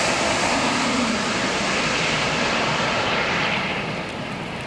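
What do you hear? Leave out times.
Jet airliner's twin engines on a low landing approach, a roar with a whine that slowly rises in pitch.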